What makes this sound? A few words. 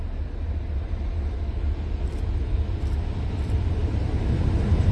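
diesel locomotive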